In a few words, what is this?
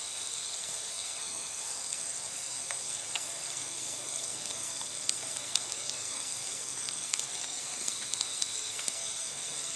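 crickets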